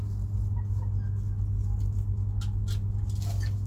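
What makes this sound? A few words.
chicken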